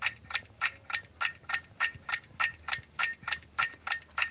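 Ticking-clock countdown effect: an even, fast run of sharp ticks, about three a second, marking that the time to answer is running out.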